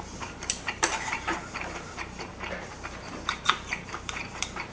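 Gimbap being chewed close to the microphone: faint, irregular mouth clicks.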